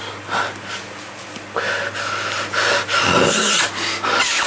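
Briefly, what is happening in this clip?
A person's breathy puffs and snorts, miming drawing on a cigarette and blowing out smoke.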